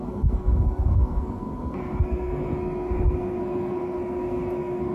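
Steady mechanical hum of room noise, holding two fixed tones, with a few low thumps in the first second and again about two and three seconds in.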